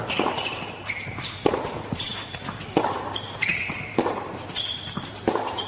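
A tennis ball is struck by rackets and bounces on an indoor hard court in a steady baseline rally, a sharp pock about every two-thirds of a second. Short high squeaks of the players' shoes on the court come between the hits.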